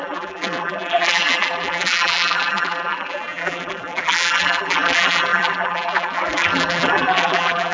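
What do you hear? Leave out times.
Ball hockey play in a gymnasium.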